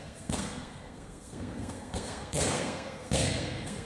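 Medicine ball wall balls: three thuds as the ball strikes the wall target and is caught, each ringing on in a large echoing gym hall.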